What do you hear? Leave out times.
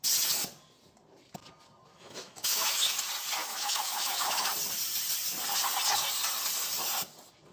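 Compressed-air blow gun hissing into a scooter's CVT belt housing to blow out dust: two short blasts.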